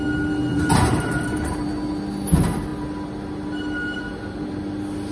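JY-850C vertical injection molding machine running with a steady mechanical hum. About half a second in there is a short rushing hiss, and a single sharp clunk follows a moment later.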